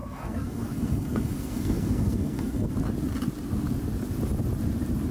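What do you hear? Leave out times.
A chorus of sled dogs in harness yipping, whining and howling, many overlapping calls that glide up and down.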